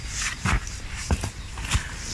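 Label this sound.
footsteps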